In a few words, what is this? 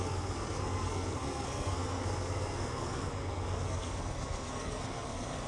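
freight train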